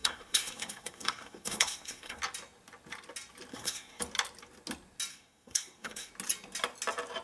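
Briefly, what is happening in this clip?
A screw being unscrewed and backed out of the wooden seat board under a grandfather clock movement.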